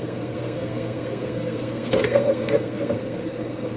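Steady low room hum, with a few faint light taps and rustles about halfway through as a rigid plastic card holder is handled.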